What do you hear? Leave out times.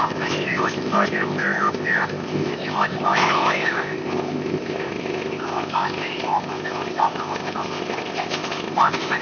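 Indistinct voices of people talking at a distance, in scattered snatches, over a steady low hum that runs throughout.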